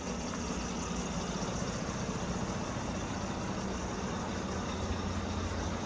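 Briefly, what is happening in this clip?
Volvo D13 inline-six diesel engine of a Volvo 670 road tractor idling steadily, with a low, even hum.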